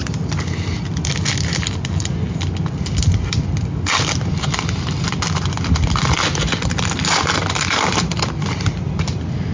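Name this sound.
card pack wrapper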